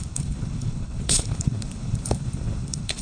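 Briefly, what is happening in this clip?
Wood fire burning: a steady low rumble of flames with irregular sharp crackles and pops from the logs, a few of them louder snaps.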